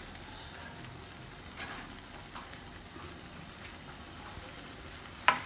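Corn halwa cooking in ghee in a nonstick frying pan, a faint steady sizzle over low-medium heat, the ghee separated on top as the halwa nears done. A few light clicks sound over it, the sharpest about five and a half seconds in.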